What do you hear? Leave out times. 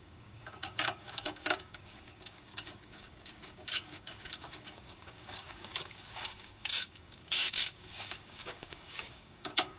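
Socket ratchet wrench clicking as it turns the bolt on the brake hose bracket of a Toyota Camry's rear strut.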